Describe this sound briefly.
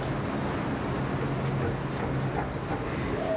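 Milan Metro Line 1 train running on its rails, a steady running noise with a low hum and a thin high whine.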